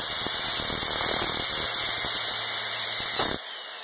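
Single-speed 2300 RPM polisher with a 4½-inch abrasive disc grinding the bevel of a steel knife blade: a steady high whine over a harsh grinding hiss. About three and a half seconds in it is switched off, and the whine falls in pitch as the disc spins down.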